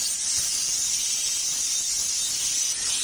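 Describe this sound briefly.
Steady, even hiss of workshop machinery.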